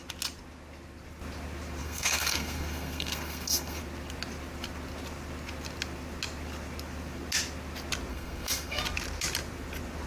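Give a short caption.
Irregular small clicks and taps of hard plastic parts inside a Microsoft IntelliMouse Optical shell as they are pried and lifted out with metal tweezers.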